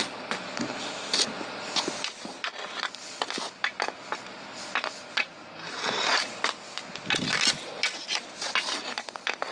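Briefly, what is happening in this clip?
Hockey stick blade striking a plastic street hockey ball on asphalt: many sharp clacks at uneven intervals, with stretches of the blade scraping along the pavement.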